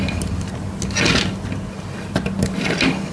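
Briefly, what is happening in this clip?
Plastic parts of a Hasbro Transformers Robots in Disguise Bumblebee toy clicking and rattling in a few short bursts as it is handled and its panels are moved and snapped into place, over a steady low hum.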